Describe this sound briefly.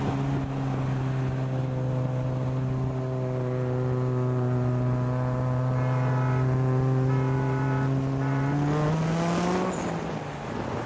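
Escort GT/x and headered Mustang GT racing side by side, heard from inside one of the cars. An engine at full throttle climbs in pitch and drops at gear changes.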